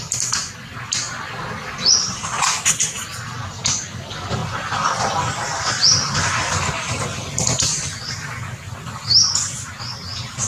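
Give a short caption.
Birds chirping.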